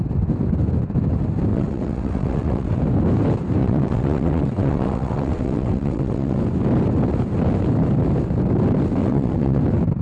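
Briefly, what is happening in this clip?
Loud gusty wind rushing over the microphone, mixed with the engine and road noise of a moving car.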